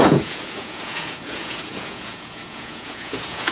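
An aerosol can of tapping fluid set down on a wooden workbench with a single sharp knock just after the start, followed by a few faint clicks of hands taking hold of a metal tap wrench.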